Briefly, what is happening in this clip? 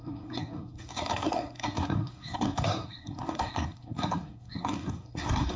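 Great Pyrenees puppy gnawing a huge dog bone: an irregular run of sharp cracks, clicks and scrapes of teeth on bone.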